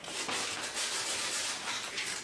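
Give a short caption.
Dried wall filler being sanded by hand: loud bursts of rough rubbing strokes against the wall, with short pauses between them.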